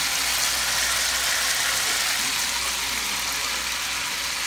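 Pork sizzling steadily in a pan of caramelizing soy sauce and sugar, an even hiss with a low steady hum underneath.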